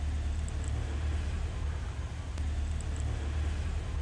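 A low, steady rumble that swells slightly at the start and then holds, with a couple of faint clicks.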